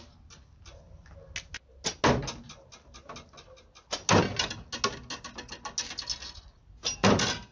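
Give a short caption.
Arrows shot from a spring-steel bow striking a wooden shed wall and a plastic jug target.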